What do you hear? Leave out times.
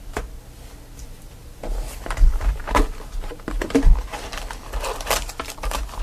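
Foil packs of 2016 Panini Donruss Optic football cards crinkling as they are handled and pulled out of an opened cardboard hobby box, with scattered light knocks and rustles of the box.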